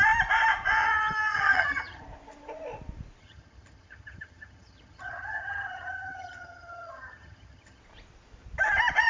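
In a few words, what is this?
rooster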